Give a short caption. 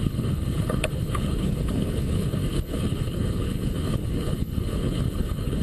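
Wind rushing steadily over the microphone of a camera mounted on a hang glider in flight: a loud, dull buffeting of airflow that stays even throughout.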